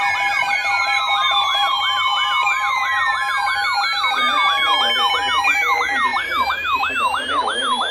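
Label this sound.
weather radio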